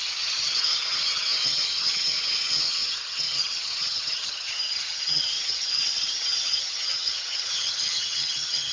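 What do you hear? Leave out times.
Angle grinder with a coarse sanding disc grinding the rusty steel face of a sledgehammer head: a steady high-pitched grinding hiss over the hum of the motor, taking out pitting before finer flap-wheel work.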